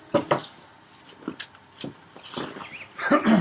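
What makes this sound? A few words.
wood handling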